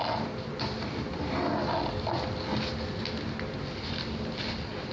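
A sheet of printer paper rustling and being creased as it is folded on a table, with a few light taps and crinkles.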